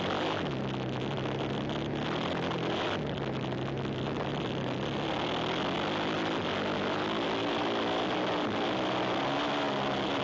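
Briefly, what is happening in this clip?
Quad bike engines at racing speed, their pitch rising and falling again and again as they rev up and back off.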